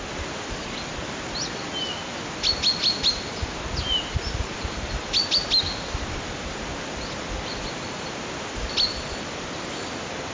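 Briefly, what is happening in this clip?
A bird calling.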